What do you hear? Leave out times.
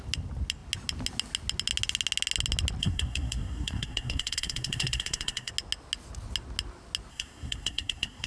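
A multiplier fishing reel's drag clicking as a hooked wels catfish pulls line.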